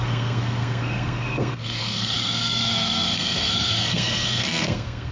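Cordless drill/driver whining steadily as it drives a self-drilling tek screw into steel fascia trim. The whine starts about one and a half seconds in and ends in a short, loud burst near the end.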